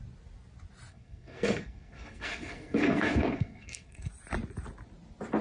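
Handling noises: a few short rustles and scrapes as hands move over the lathe and its accessories, the loudest about three seconds in.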